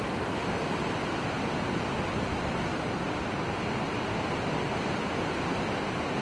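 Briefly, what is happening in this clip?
Whitewater rapids of the Niagara River rushing over rocks: a steady, loud roar of churning water that does not let up.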